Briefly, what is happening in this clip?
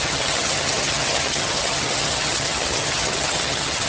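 Heavy rain falling steadily.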